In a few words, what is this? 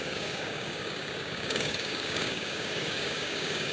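go-kart engine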